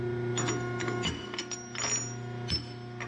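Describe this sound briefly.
Shop press pushing a new rubber bushing into a steel truck torque rod through a reducer cartridge.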